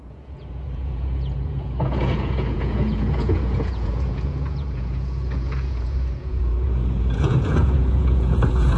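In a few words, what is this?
engine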